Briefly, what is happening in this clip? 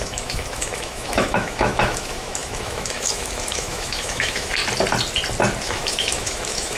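Floured aubergine slices frying in hot olive oil in a pan: a low, steady sizzle with scattered sharp crackles that bunch into louder spells several times.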